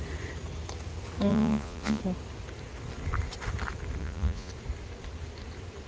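A few light clicks and taps of a steel hive tool against the wooden box of a Flow hive super, over a low steady rumble.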